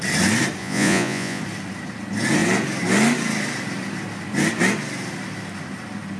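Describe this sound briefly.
Classic car's engine idling, its throttle blipped in quick revs.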